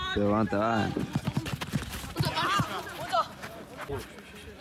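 A man shouting encouragement in Spanish ("¡Venga!"), with other voices calling out, over an outdoor youth football match. About a second in comes a quick run of short, sharp knocks and thumps from play on the pitch.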